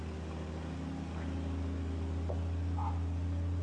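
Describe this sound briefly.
Boatyard travel lift's diesel engine running steadily at an even pitch.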